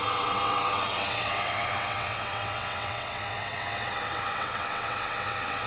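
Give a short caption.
Kinor 16CX-2M film camera's electric motor running at a steady speed, held phase-locked to a crystal reference by a PWM MOSFET drive: an even whir with several high whining tones.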